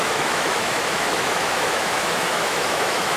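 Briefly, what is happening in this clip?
Shallow mountain river babbling over stones in a small riffle, a steady, unbroken rush of running water.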